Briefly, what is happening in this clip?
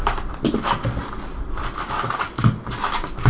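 Trading-card hobby box being opened by hand and its foil packs pulled out and set down in stacks on the table: cardboard and foil rustling, with about eight sharp knocks as packs and box hit the table.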